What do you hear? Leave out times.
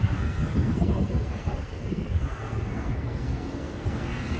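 Wind buffeting the microphone: a steady, rough low rumble.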